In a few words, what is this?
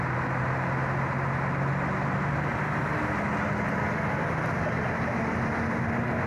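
diesel locomotive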